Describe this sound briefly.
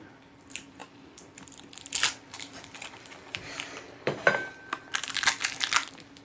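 Irregular rustling and crinkling with light clicks and knocks as hands handle cut dough pieces on a floured table; a faint steady low hum runs underneath.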